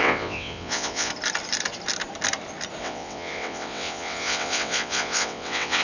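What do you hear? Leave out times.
Light clicks and rattles of plastic parts being handled: a washing-machine control board, its plastic panel housing and wiring connectors.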